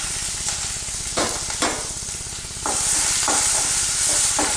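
Tempering of mustard seeds, urad dal, green chillies and curry leaves sizzling in hot oil in a kadai, stirred with a spatula that knocks against the pan about ten times. The sizzle gets louder about three seconds in.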